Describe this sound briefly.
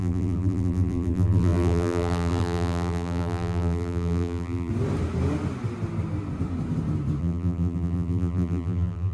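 2012 Polaris RMK 800 snowmobile's two-stroke twin engine running with repeated short revs, the pitch rising and falling as the sled is ridden off the trailer.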